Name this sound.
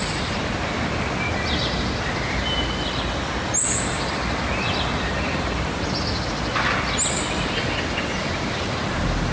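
thunder, bird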